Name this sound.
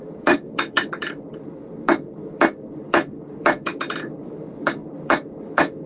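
hammer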